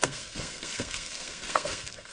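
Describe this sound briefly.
Snap-off utility knife slitting packing tape on a cardboard box, with tape tearing, scraping and crinkling of the packaging, broken by many sharp clicks and knocks.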